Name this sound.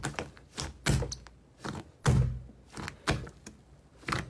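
slime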